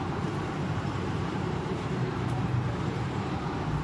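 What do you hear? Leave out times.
Heavy city street traffic: a steady din of buses and other motor vehicles.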